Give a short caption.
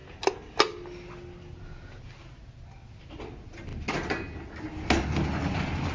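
Three sharp clicks.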